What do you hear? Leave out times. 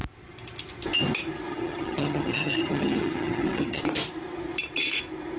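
Metal fork clinking and scraping against a ceramic plate while cutting into a boiled saba banana, in scattered sharp clicks, over a steady low hum.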